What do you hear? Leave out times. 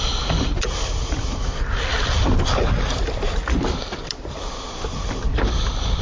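Small waves lapping against a fishing boat's hull, with wind rumbling on the microphone.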